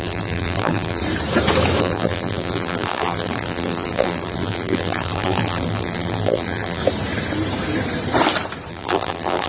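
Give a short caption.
Footsteps wading through shallow, weedy swamp water, sloshing and splashing at times.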